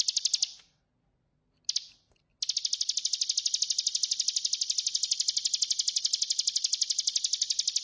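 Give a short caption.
Ciblek gunung (hill prinia) singing in long, very rapid buzzing trills. It sings five bursts.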